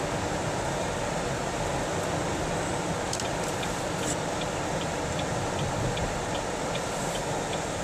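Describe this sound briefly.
Steady road and engine noise heard from inside a moving car's cabin.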